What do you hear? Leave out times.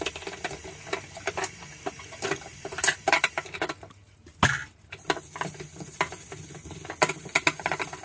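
Plastic bottles, a pump dispenser and toiletry containers handled and set down on a bathroom sink counter: scattered clicks, taps and knocks.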